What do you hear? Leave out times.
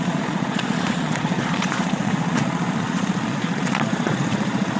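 A steady low motor drone with scattered crackles and clicks over it.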